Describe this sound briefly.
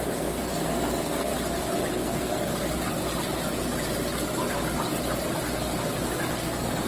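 Reef aquarium's water circulation: a steady rush and trickle of moving water with a low steady hum underneath.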